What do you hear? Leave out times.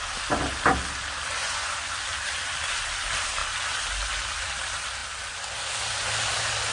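Skirt steak strips with sliced peppers and onions sizzling steadily in a hot Weber cast iron wok over charcoal.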